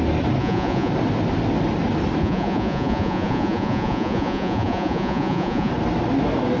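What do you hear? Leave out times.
Loud, steady, low-pitched continuous rumbling noise with no distinct strokes or rhythm.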